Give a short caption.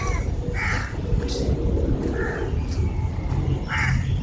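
Crows cawing several times.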